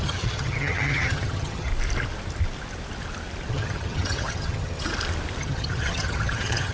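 Wind buffeting the microphone, with shallow water lapping and trickling over a rock ledge. A short low bump comes near the end.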